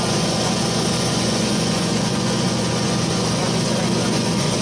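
Dump truck's engine idling steadily with an even low drone.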